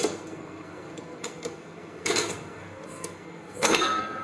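Metal screw-type sandhagai (rice-noodle) press being cranked down by hand on steamed rice dough: scattered metal clicks and knocks from the handle and screw. A cluster of clicks about four seconds in comes with a brief thin squeak.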